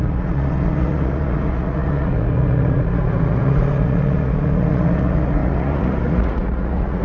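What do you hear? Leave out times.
Yamaha MT-25's 250 cc parallel-twin engine running while the bike is ridden, its note rising and falling several times with throttle and gear changes, over a steady rushing noise.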